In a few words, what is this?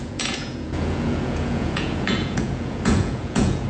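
anvil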